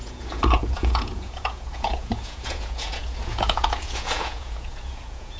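A livestock guardian dog puppy eating from its food bowl: irregular chewing and crunching with small clicks, which grow fainter over the last couple of seconds.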